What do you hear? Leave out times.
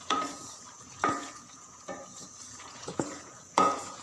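A spatula scraping and knocking against the inside of a metal pot as cooked chickpeas are tipped in from a pressure cooker and stirred. The clanks come irregularly, some with a short metallic ring, with quieter scraping between them.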